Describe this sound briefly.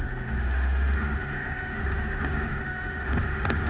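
Rotax Max 125cc two-stroke kart engine heard from on board at racing speed, its pitch rising on the straights and falling off into the corners. Heavy uneven low rumble, like wind buffeting the microphone, comes and goes throughout.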